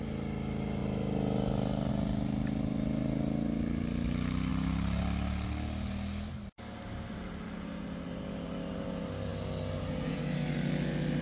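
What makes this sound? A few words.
motorcycle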